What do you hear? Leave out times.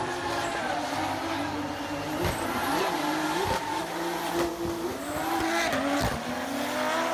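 Drift car engines, among them a VR6-swapped BMW E36's narrow-angle V6, revving up and down over and over through long slides, with tyres squealing.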